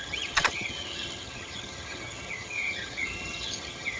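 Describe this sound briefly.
Birds singing and calling among trees: scattered short chirps and whistles over a low outdoor rumble.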